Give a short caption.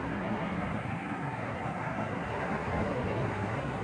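Steady noise of street traffic, an even rush of passing cars.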